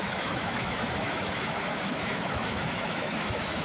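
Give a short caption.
Shallow stream running over granite rocks, a steady hiss of water.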